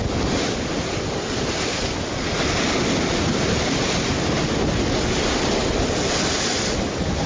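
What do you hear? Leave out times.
Rough sea surf breaking and foaming against rocks, with wind buffeting the microphone.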